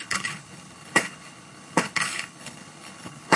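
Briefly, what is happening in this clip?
Damp-rotted wooden skirting board being picked apart: irregular cracks, scrapes and crunches of crumbling wood, with small fragments clicking onto a hard floor.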